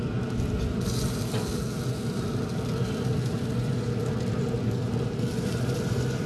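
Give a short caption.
Pellet grill running with its lid open: a steady low rumble.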